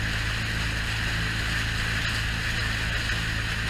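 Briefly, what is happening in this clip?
Inflatable tender boat under way at speed: its motor running steadily under a constant rush and hiss of spray and water along the hull.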